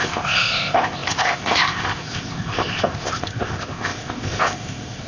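Chickens clucking nearby, with scattered sharp clicks and taps from a metal spoon and the fish being handled in a steel wok.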